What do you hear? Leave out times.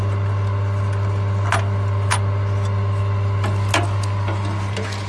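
Cable plugs and connectors clicking and rattling as they are handled and plugged into a laser welder's wire feeder.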